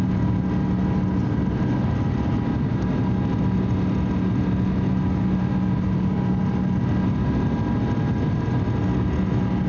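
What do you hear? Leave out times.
Cabin noise of an Airbus A350-900 climbing out after takeoff: its Rolls-Royce Trent XWB engines at climb thrust give a steady rushing drone with a low hum and a few faint steady tones.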